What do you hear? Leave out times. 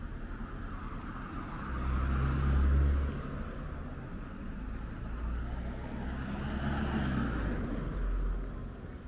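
Outdoor street sound with cars passing one at a time.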